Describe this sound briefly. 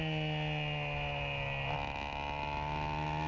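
Yamaha YZ450F single-cylinder four-stroke engine at race pace, revving up through the gears with quick breaks at the upshifts.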